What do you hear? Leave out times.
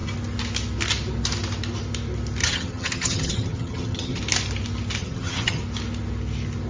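Silicone spatula spreading cake batter over parchment paper in a metal baking tray: irregular short scrapes, rustles and light clicks, over a low steady hum.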